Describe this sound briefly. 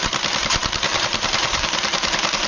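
Toy rifles firing full-auto in five long bursts of rapid shots, with short pauses between the bursts.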